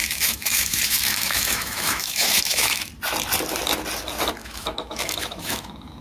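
Tissue paper crinkling as a small item is unwrapped from it by hand, in two spells of about three and two seconds, dying down near the end.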